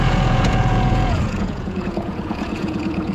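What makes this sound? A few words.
outboard motor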